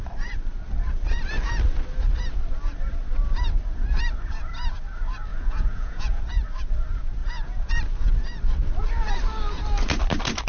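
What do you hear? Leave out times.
A large flock of snow geese calling constantly as it circles low overhead.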